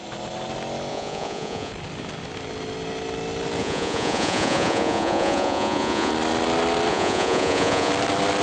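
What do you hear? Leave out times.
Aprilia RSV4 R's V4 engine at full throttle.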